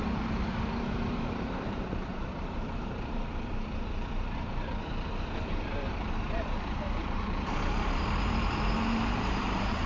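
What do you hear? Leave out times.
City street traffic: double-decker buses and cars passing with a continuous rumble of engines and tyres.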